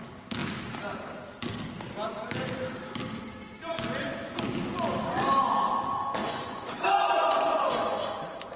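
A basketball dribbled on a hardwood gym floor, bouncing repeatedly about once or twice a second, with young men shouting during play in the second half.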